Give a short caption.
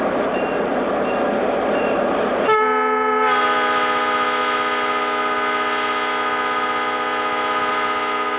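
Air horn of an FP7A diesel locomotive sounding the grade-crossing signal as the train approaches the crossing: two long blasts, a short one, and a final long blast, each a loud chord of several notes.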